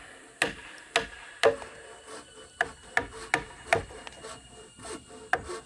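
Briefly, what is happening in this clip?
Chiselling timber by hand.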